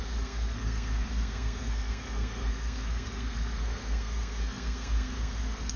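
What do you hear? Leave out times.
Steady background noise.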